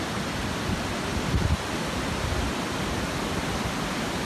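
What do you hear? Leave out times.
Waterfall water pouring down rock and splashing below, a steady rushing sound.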